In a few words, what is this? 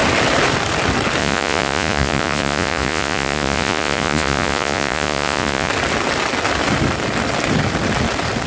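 rain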